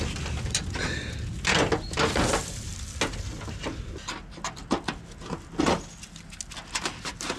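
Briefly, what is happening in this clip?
Damaged zinc valley flashing being pried and pulled out of a tile roof by hand: irregular metallic clanks, crinkles and knocks.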